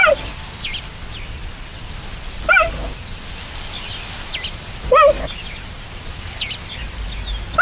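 Mother cheetah chirping to call her cubs: four short, bird-like chirps, about two and a half seconds apart.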